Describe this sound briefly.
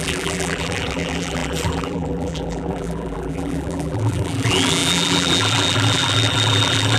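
M7 railcar sink's combined faucet and hand-dryer unit.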